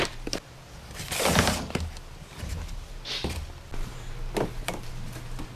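Plastic hanging-basket pots with wire hangers handled and set down on a greenhouse bench: a few sharp knocks and thunks with brief rustles, over a low steady hum.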